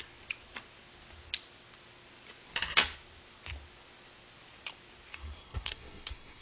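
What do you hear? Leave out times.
Eating at a table: chopsticks and a metal spoon clicking at irregular intervals against the side-dish plates, rice bowl and stew pot.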